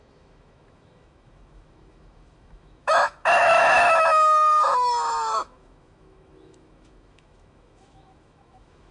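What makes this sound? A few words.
rooster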